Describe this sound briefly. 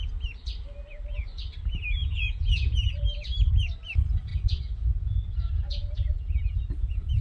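Rural outdoor ambience: small birds chirping throughout.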